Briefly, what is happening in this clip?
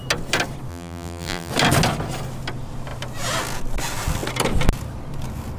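Clattering knocks of a landing net's metal frame and a caught catfish against an aluminium boat hull.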